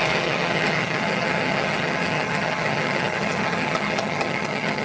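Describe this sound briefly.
Electric stand mixer running steadily, its wire whisk beating eggs and sugar into a sponge-cake batter.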